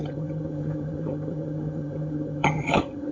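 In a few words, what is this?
glass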